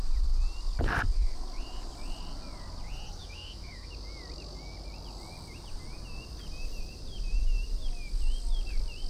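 A songbird singing a continuous run of short, varied chirping notes over a steady high insect drone, with wind rumbling on the microphone. A sharp knock sounds about half a second in.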